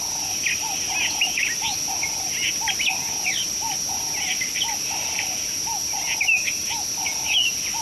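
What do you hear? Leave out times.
Wild birds chirping and calling, many quick high notes throughout, over a steady high-pitched whine.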